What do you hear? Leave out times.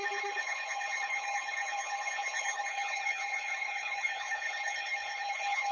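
Several NOAA weather alert radios sounding their alarms at once for a severe thunderstorm warning.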